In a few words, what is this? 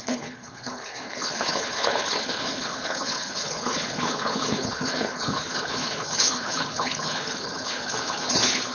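kitchen sink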